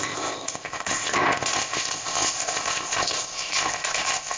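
Wrapping on a sealed box of basketball trading cards crinkling and tearing as it is pulled open, in quick irregular crackles.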